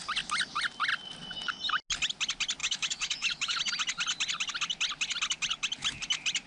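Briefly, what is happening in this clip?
Nestling birds begging: a loud, nearly unbroken run of rapid, harsh cheeps, with a few drawn-out whistled notes and four brief low thumps.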